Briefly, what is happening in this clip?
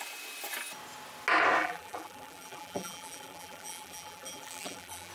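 Metal lamp parts being taken apart by hand: light rattling and clicking.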